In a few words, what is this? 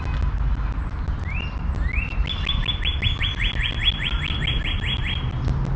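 bird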